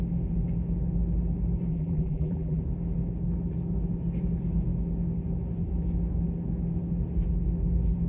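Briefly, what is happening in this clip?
Airbus A320 jet engines running at low taxi power, heard inside the cabin over the wing: a steady low rumble with a droning hum that holds one pitch, and a few faint clicks and rattles from the cabin.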